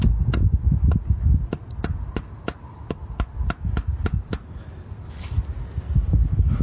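A hammer tapping fence staples into a wooden fence post to fasten wire fencing, in steady strikes about three a second.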